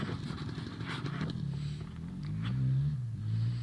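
Yamaha YZ250FX dirt bike's 250 cc single-cylinder four-stroke engine running on a trail ride, its pitch rising and falling with the throttle over the last two seconds. A rush of noise sits over the engine for the first second and a half.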